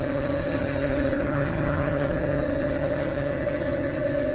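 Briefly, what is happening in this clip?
A 72-volt electric pit bike's motor and drivetrain whining at cruising speed.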